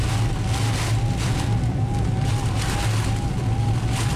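Inside a car driving through heavy rain: a steady low engine and road drone with a hiss of rain and wind that swells and eases, and a faint squeaky tone that keeps repeating.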